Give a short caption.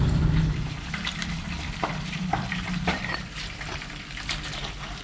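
Stone pestle crushing and grinding chilies and tomato into sambal in a stone mortar: a run of short, irregular scraping knocks, stone on stone.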